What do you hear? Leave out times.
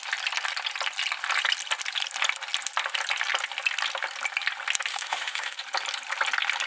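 Spring rolls deep-frying in hot oil, a steady crackling sizzle.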